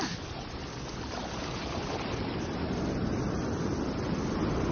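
Sea surf breaking on the shore, a steady rushing that grows louder towards the end. Right at the start, a short high call slides quickly down in pitch.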